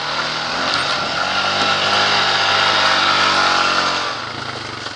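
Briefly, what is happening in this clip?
ATV engine revving under load.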